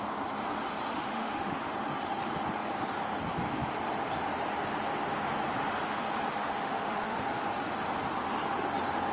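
Narrow-gauge steam locomotive drawing slowly along a station platform with a steady hiss of steam.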